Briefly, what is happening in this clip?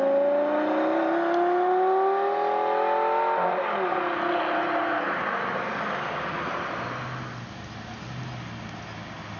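Lamborghini Gallardo V10 exhaust. It runs at a low rumble as the car rolls by.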